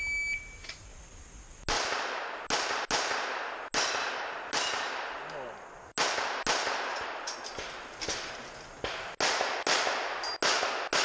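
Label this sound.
revolver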